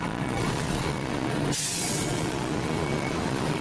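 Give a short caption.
Fire engine's diesel engine idling steadily.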